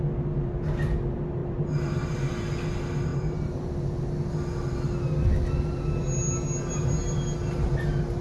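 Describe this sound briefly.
Shinano Railway 115-series electric train car (KuMoHa 115-1067) heard from inside with the windows open.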